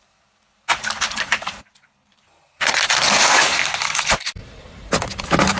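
Car tyre crushing objects in short bursts of crackling and crunching, separated by dead silence: a water-bead-filled balloon squashed until it splits, then aluminium drink cans crushed, the fizzy drink spraying out.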